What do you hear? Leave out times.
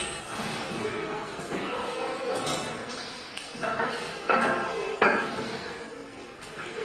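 Gym room sound in a large echoing hall: indistinct voices in the background and scattered knocks.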